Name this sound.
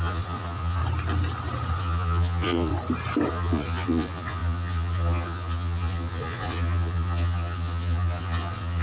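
food in pan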